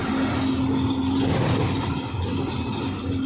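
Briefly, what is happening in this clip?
Diesel engine of an Ashok Leyland 14-tyre truck running at road speed, heard from inside the cab together with steady road noise.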